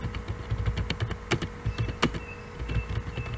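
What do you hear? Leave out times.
Computer keyboard typing in quick runs of keystrokes.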